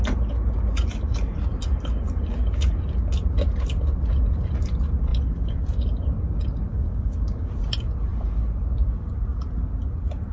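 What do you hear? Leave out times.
Close-up chewing and biting of food, with many short wet mouth clicks, over a steady low hum.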